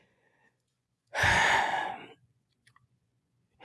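A man's sigh into a close microphone: one breathy exhale of about a second, starting a little over a second in and trailing off.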